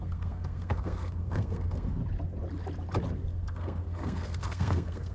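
A boat's engine running with a steady low hum, with irregular gusts of wind on the microphone.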